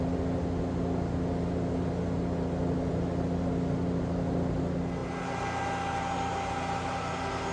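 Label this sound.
router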